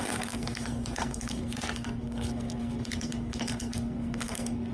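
Foil trading-card pack crinkling as it is peeled open and the cards are slid out, a scattered run of short sharp crackles and clicks.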